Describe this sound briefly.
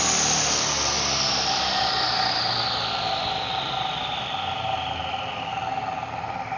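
DC 775 electric motor of a homemade grass trimmer coasting down after a run: a whirring whine that falls steadily in pitch and fades.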